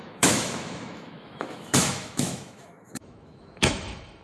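Aerial shells from a 24-shot fireworks cake bursting overhead: three loud bangs about one and a half to two seconds apart, each trailing off in a long echo, with two smaller, sharper cracks between them.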